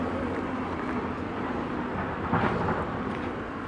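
Heavy diesel machinery running outdoors: a steady low engine drone with a hum, and a brief louder rush about two and a half seconds in.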